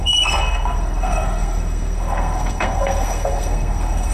undulating chain...coast guard wharf at Donghae...